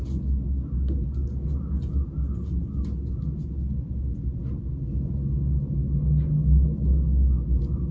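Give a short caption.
Cloth hockey tape being wrapped by hand around the grip of a hickory golf club: faint rustling and small clicks of the tape and hands on the shaft.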